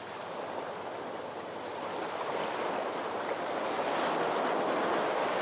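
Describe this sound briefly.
Ocean surf breaking on a beach.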